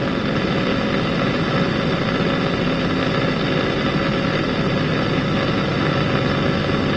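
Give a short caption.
Steady drone of a vehicle driving, heard from inside its cab: engine hum with road and wind noise, holding an even pitch and level throughout.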